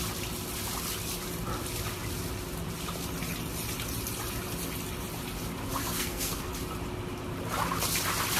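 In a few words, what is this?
water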